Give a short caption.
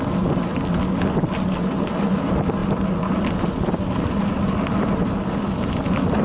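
Bicycle riding along a dirt forest trail, heard through a bike-mounted action camera: steady tyre rumble and wind on the microphone, with scattered small clicks and knocks as the bike rattles over bumps.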